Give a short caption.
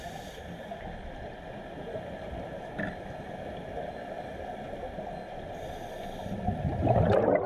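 Scuba diver breathing through a regulator underwater.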